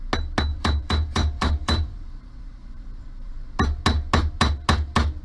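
Rawhide mallet pounding a silver wire filigree pendant flat on a steel bench block to take out its twist: two quick runs of seven or eight blows, about four a second, with a pause of nearly two seconds between them. Each blow has a faint ring.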